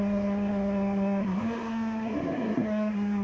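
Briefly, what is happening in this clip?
Kawasaki Z900's inline-four running through a LeoVince LV10 Carbon slip-on exhaust while riding.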